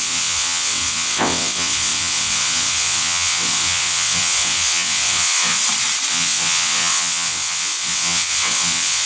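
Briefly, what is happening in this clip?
Sliced carrots, peppers and green beans sizzling steadily in oil in a pan, stirred with a wooden spoon that gives an occasional faint knock against the pan.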